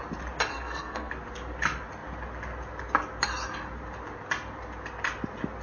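Metal spoon scraping and clinking against bowls while scooping minced pork onto noodles. The clinks come separately, roughly a second apart.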